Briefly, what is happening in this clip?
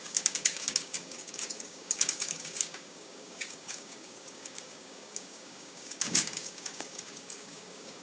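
Kitten's claws scratching and catching on a woven wicker chair back.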